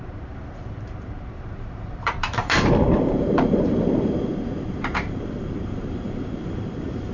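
Portable gas stove being lit: a few clicks of the igniter about two seconds in, then the burner catches with a sudden rush of flame that eases a little and keeps running steadily, with a couple more clicks later on.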